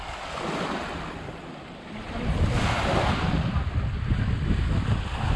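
Small waves washing up on a sandy shore, with a stronger wash about two and a half seconds in. Wind buffets the microphone, rumbling through the second half.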